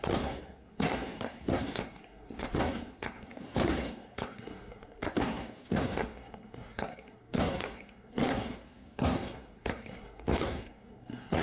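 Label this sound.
firework barrage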